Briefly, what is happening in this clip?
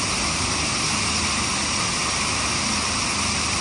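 Artificial waterfall pouring steadily onto a passing yellow ride submarine and into the lagoon: an unbroken rushing and splashing of water.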